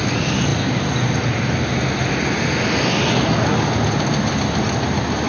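Nissan Diesel tanker truck's diesel engine running steadily as the truck drives past, over a haze of road traffic noise.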